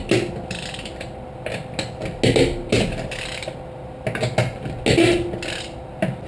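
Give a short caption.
Steel lug wrench fitted onto wheel lug nuts and levered to break them loose: irregular metallic clicks and clanks.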